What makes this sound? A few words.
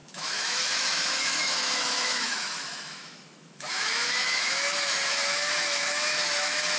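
electric scissors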